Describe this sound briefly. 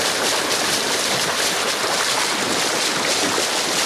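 Water rushing and splashing along the hull of a sailing yacht under sail, with wind buffeting the microphone.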